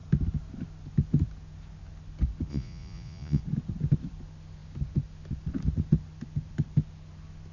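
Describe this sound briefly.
Computer keyboard keys being typed, heard as irregular dull taps over a steady low electrical hum.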